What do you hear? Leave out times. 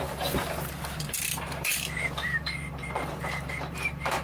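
A cardboard parcel being handled and its packing tape pulled off: rustling, scraping and small knocks.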